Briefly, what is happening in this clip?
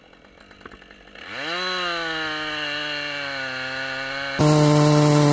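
Husqvarna 545 two-stroke chainsaw cutting into a beech trunk for a Danish pie felling cut. It runs in several bursts at full throttle, its pitch sagging as the chain loads in the wood and rising again as it frees.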